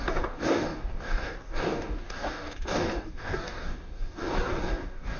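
Heavy, rapid panting of a mountain biker close to the microphone, one loud breath every half second to second: he is out of breath after a steep climb.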